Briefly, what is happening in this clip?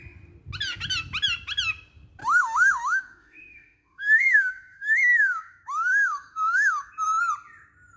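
Black-throated laughingthrush singing.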